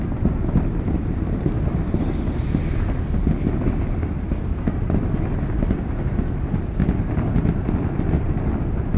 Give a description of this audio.
Traffic Sound, Walking towards market orientation, Fireworks sound, Traditional temple festivals, Sony PCM D50+ Soundman OKM II